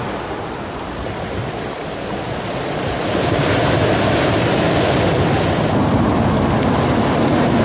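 Small sea waves washing and breaking against rocks on a rocky shore, an even rushing wash with some wind on the microphone. It grows louder about three and a half seconds in, where white surf breaks over the boulders.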